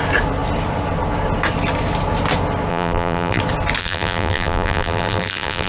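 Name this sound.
card pack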